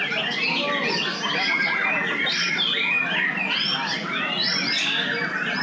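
Several caged white-rumped shamas singing at once, a dense tangle of overlapping whistled phrases and quick rising and falling notes.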